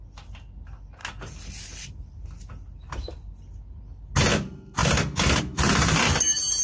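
Air-powered impact wrench with a 17 mm socket hammering on a rear suspension bolt in four bursts, a short one about four and a half seconds in and three more close together, the last the longest, breaking the bolt loose. Before it come light clicks and rattles as the tool is set in place.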